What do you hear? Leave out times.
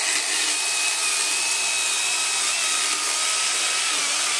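Stihl MSA 161 T battery-powered chainsaw cutting into a wide shrub stump.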